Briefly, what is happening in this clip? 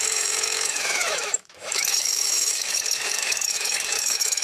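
Cordless drill turning a step (cone) drill bit as it cuts a hole in a copper boiler tube plate, its whine rising and falling with trigger and load.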